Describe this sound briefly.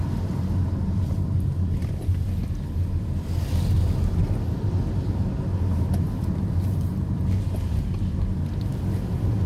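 Car driving on a road, heard from inside the cabin: a steady low engine and tyre rumble.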